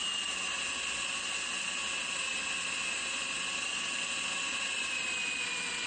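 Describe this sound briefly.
Cordless drill boring a small pilot hole into a steel black-pipe fitting, its motor giving a steady whine.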